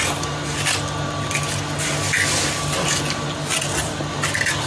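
Soft wet squelching of ripe mango pulp squeezed and scraped off the seed by hand, with a few small sticky clicks, over a steady low hum.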